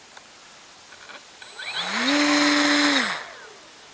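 Electric motor and propeller of an RC model plane briefly run up. A whine rises about two seconds in, holds a steady pitch for about a second, then falls away as the propeller winds down.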